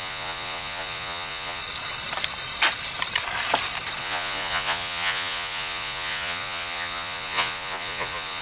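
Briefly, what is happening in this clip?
Steady high-pitched chirring of insects.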